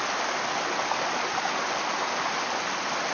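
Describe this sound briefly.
Shallow rocky stream running over boulders and small cascades, a steady wash of water.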